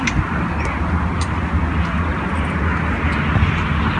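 Steady outdoor background noise, a continuous low rumble with a few faint scattered ticks.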